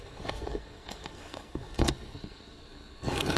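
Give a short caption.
Scattered knocks and clunks of parts and tools being handled on an electric-car battery pack.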